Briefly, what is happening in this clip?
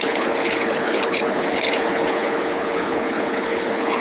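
Scattered sharp clicks and cracks as crabs and their shells are handled in a plastic cooler, over a steady hiss with a constant hum.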